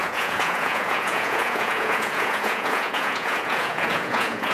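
Audience applauding: dense clapping that starts at once and eases off near the end.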